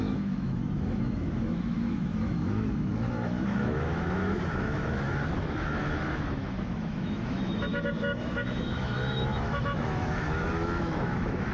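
Yamaha sport motorcycle's engine running in traffic, its pitch rising and falling as it revs, with a quick series of horn beeps about seven and a half seconds in.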